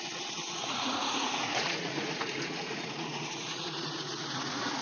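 Crypto Peerless root-vegetable peeler running with its water feed on, small perch tumbling in the spinning drum to strip off their scales: a steady rush of water and churning.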